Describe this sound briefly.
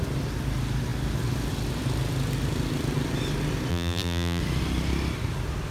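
Steady low rumble of motor traffic on the road.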